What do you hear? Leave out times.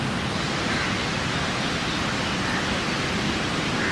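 Steady outdoor background hiss.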